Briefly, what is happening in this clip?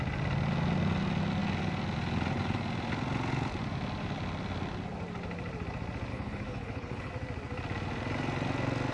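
ATV engine running while riding a rough trail.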